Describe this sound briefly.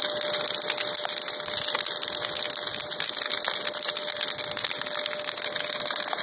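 Large bonfire of brush and lumber boards crackling, with a dense run of irregular sharp pops over a steady hiss.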